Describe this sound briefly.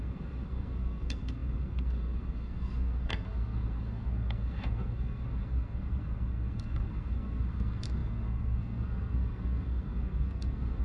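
Steady low drone of a vehicle engine running, with scattered light clicks and taps of a screwdriver against the plastic mirror housing.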